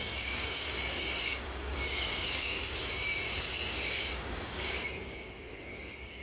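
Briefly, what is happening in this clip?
A loud, high-pitched buzzing hiss in two long stretches, each cutting in and out abruptly, over a faint low rumble.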